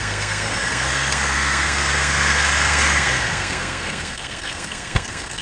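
A faint, distant engine hum that swells and then fades over about three and a half seconds. A single sharp click comes near the end.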